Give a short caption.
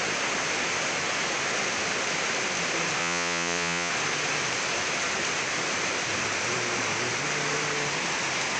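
Rainwater pouring off roofs in heavy rain, splashing onto the ground and running down steps: a steady, loud rushing and splashing.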